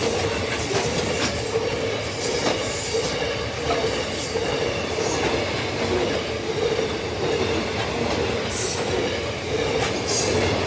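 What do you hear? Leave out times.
Grain train passing close by.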